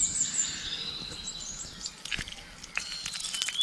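Birds singing and calling, thin high whistled notes held and repeated, with a few sharp clicks or taps in the second half.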